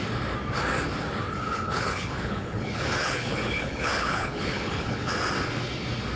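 A man breathing heavily in short, ragged rasps, about one breath a second.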